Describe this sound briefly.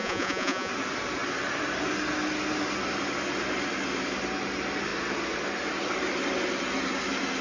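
Two robot vacuums, a Roborock S4 and an iRobot Roomba 655, running at the same time on a tile floor: a steady whir of suction motors and spinning brushes as they sweep up confetti.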